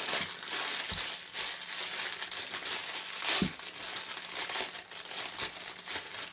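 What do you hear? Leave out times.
Clear plastic wrapping crinkling and crackling continuously as hands tear and peel it off a small black plastic-and-metal camera belt mount, with a few short knocks scattered through.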